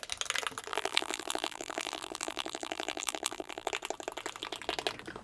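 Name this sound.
spoon stirring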